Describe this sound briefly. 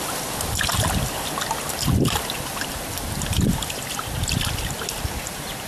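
Hands splashing and sloshing in shallow muddy paddy water.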